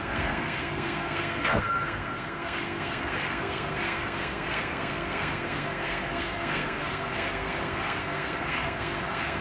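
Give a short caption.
Loud, steady roar of a glassworks furnace with a steady hum in it, broken by a few sharp knocks.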